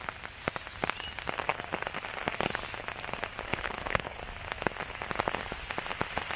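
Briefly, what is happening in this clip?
Rain.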